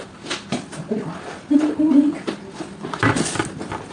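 Light handling noises from a cardboard product box, with scattered faint clicks and one sharper knock and rustle about three seconds in.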